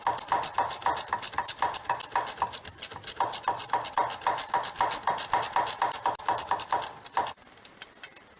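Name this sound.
ratchet wrench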